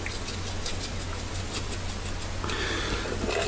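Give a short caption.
Coarse salt-and-pepper spice rub shaken from a small glass jar, the granules rattling in the jar and pattering onto raw beef ribs, in light, irregular ticks.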